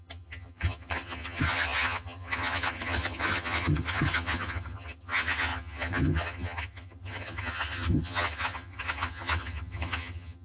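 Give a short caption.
Homemade paper blind bag, made of lined notebook paper, being torn open and crinkled by hand in short, irregular rips and rustles, with a few soft knocks against the table.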